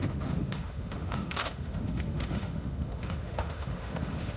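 Beach boardwalk ambience: a steady low rumble with scattered sharp clicks and taps, and no clear voices.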